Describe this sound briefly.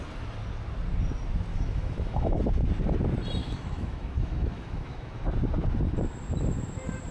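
Busy city street ambience: traffic running.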